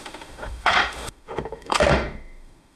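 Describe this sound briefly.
Hand work on the metal and wooden parts of an old rusty coffee grinder: scattered metallic clinks and knocks.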